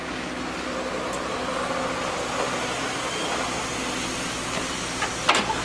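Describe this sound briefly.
Diesel engine of a Liebherr A904C wheeled excavator running steadily.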